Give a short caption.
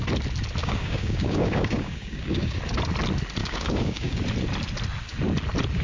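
Mountain bike riding down a dirt forest trail: tyre rumble with a dense run of knocks and rattles from the bike over the bumps.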